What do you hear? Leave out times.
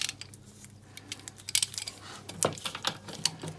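Socket ratchet clicking in short, irregular runs as it works the 17 mm nut on the tie-rod end at an ATV's front steering knuckle, tightening it.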